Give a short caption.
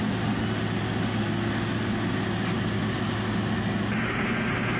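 A steady low machinery hum, like idling engines, with indistinct voices behind it. The sound changes abruptly several times, as at cuts between shots.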